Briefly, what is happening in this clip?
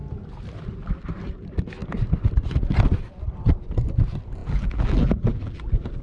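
Camera being handled and knocked about on a kayak.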